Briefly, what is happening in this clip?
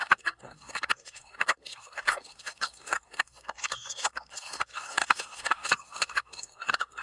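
Filled plastic cylinders rolling and tumbling down concrete steps, making a dense clatter of small knocks and rattling.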